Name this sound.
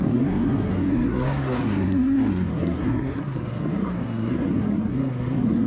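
UTV engine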